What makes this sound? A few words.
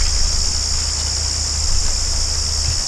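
insects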